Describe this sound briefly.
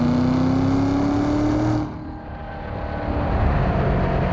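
Corvette V8 exhaust heard close to the quad tailpipes under hard acceleration, the note climbing steeply in pitch through repeated pulls to about 5,000 rpm.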